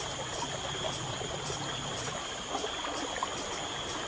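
Tropical forest ambience: a steady high-pitched insect drone over the rushing of a swollen, flooded river.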